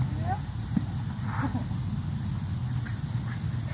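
Horses taking hand-fed treats at a metal farm gate: a single sharp knock about a second in and a short breathy blow a little later, over a steady high insect drone.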